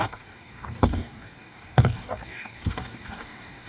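Kayak paddling: irregular knocks and splashes of the paddle striking the water and the hull, over rushing water from a small weir.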